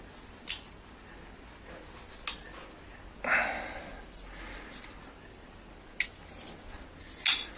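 Kershaw Shuffle folding pocket knife being handled, closed and flicked open again: four sharp metallic clicks as the blade snaps into place, the loudest near the end, with a brief rustle of the handle in the hand about halfway through.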